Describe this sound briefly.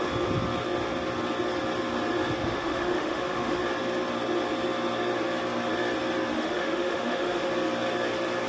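Pressure washer motor running steadily with a constant hum and hiss, driving a foam lance that sprays snow foam onto a car.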